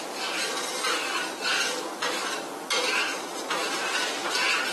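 A utensil stirring a brown sugar and spice mixture in a pan. It scrapes irregularly and knocks sharply against the pan about four times.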